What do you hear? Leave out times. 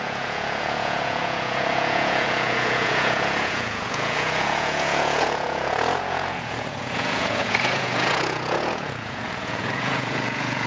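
Engines of off-road side-by-side UTVs and quad bikes working their way up a rutted dirt trail, the revs rising and falling.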